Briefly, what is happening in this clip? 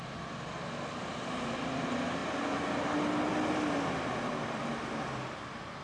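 A heavy fire engine's motor runs, rising and falling in pitch.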